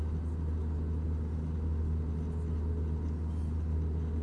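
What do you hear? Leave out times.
Steady in-flight cabin noise of an Airbus A320, heard from inside the cabin: a deep, even drone from the engines and airflow, with a few faint steady hums over it.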